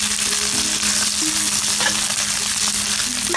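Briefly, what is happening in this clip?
Metal wok spatula clinking and scraping against a wok while food fries in shallow oil.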